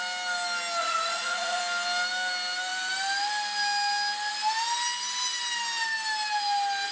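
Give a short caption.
Compact trim router spinning up and cutting into plywood. Its high motor whine sags and recovers as the bit takes load.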